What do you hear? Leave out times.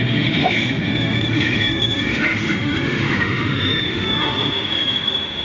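F-111 jet's turbofan engines running at takeoff power: a loud, steady rush with a high-pitched whine that wavers slightly in pitch.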